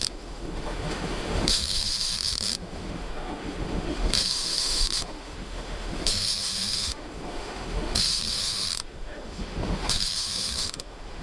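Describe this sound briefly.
Fishing reel being cranked to wind in line against a hooked fish.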